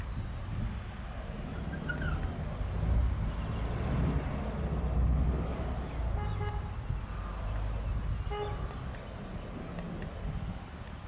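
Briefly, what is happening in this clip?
Street traffic at an intersection: a low rumble of car engines and tyres that swells as vehicles pass.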